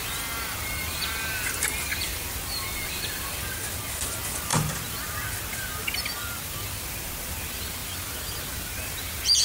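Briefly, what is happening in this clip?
Birds chirping and twittering faintly in the background, with a few soft knocks.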